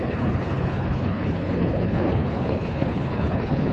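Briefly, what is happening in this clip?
Steady engine noise on an airfield apron: an even, unbroken drone with a low hum underneath.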